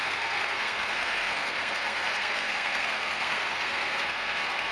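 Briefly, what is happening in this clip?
Steady rush of wind and road noise on a motorcycle's action camera at cruising speed, with the Kawasaki ZZ-R1100's inline-four engine running underneath.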